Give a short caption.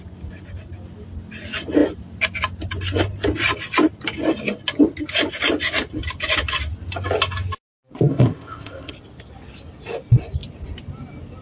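Engine parts being scrubbed and rubbed clean by hand: several spells of fast scraping and rubbing strokes.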